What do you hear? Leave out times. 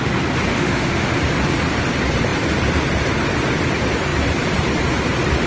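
Small forest creek running over rocks and through shallow riffles: a steady, even rush of water.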